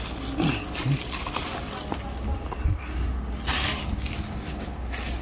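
Bubble wrap crinkling and rustling as it is pulled and peeled off a cardboard box, with a louder rasp of wrap or tape tearing away about three and a half seconds in.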